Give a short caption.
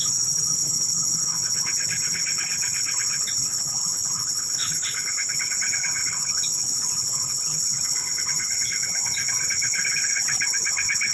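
Steady high-pitched insect chorus.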